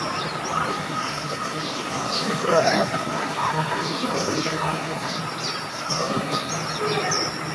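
Small birds chirping in short, repeated calls, over a faint steady background hum.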